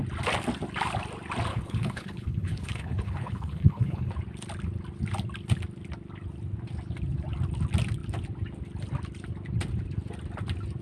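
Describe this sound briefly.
Small fishing boat's diesel engine running steadily at speed, with splashing water and wind on the microphone.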